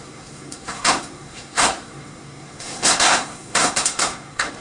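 Light metal clicks and clinks as the garage door opener's straight and curved door-arm pieces are handled and lined up for bolting: a single click about a second in, another just before two seconds, then a quick run of clinks in the second half.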